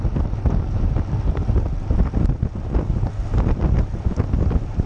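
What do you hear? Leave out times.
Wind buffeting the microphone of a GoPro on a moving road bike: a loud, unbroken low rumble that flutters constantly.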